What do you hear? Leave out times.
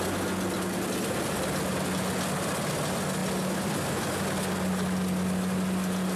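Diesel engine of a Kubota DC-70 rice combine harvester, with a small grain cart's engine, running loudly in a rice paddy.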